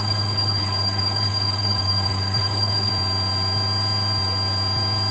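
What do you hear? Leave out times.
Steady, unchanging drone of a Cessna light aircraft in flight, with a thin high whine over it.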